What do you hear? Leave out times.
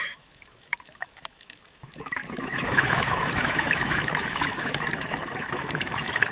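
Scuba diver breathing through a regulator underwater.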